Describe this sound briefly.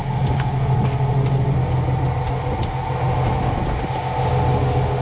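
Fishing boat's engine running with a steady low hum, its pitch shifting slightly a few times, with short knocks and clicks from work on deck.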